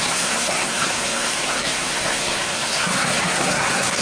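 Hot oil sizzling and crackling around batter-coated sandwich pakoras deep-frying in a steel pan. It grows louder about three seconds in.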